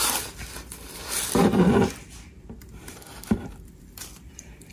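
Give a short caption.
A few brief rustles and crunches with light clicks while the donut box is handled.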